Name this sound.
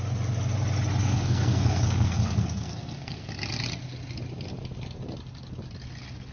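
car exhaust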